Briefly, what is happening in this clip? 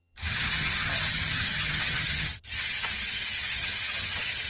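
Steady sizzling of food cooking on the stove.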